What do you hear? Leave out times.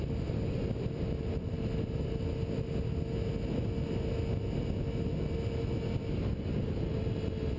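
Motorcycle engine running at a steady highway cruising speed.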